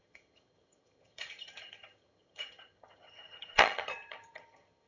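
Kitchen handling sounds: a couple of brief scrapes and rustles, then, about four seconds in, a sharp clink of glassware that rings on for about a second.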